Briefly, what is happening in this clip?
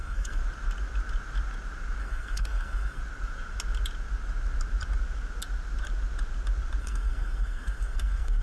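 Zip-line trolley pulley rolling along a steel cable: a steady whir, with scattered light clicks and rattles from the hardware and wind rumbling on the microphone.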